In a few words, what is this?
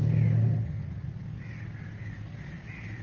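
vehicle engine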